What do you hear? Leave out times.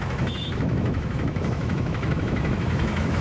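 Small three-wheeler's engine running steadily with a fast, even pulsing rumble as it drives past towing a large trailer.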